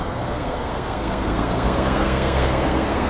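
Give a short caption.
City road traffic at an intersection: motor vehicles passing with a steady engine hum.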